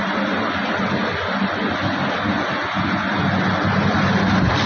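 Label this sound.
packaging machine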